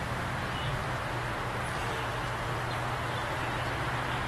Kinmen County, Taiwan - Beef Wood
Birds singing, Wind, In the woods, Beef Wood
Zoom H2n MS+XY
福建省, Mainland - Taiwan Border, 3 November